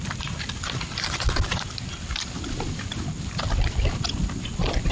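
A flock of grackles feeding and squabbling at a small wooden ground feeder: irregular short sharp clicks and chips, several a second, with rustling in the grass.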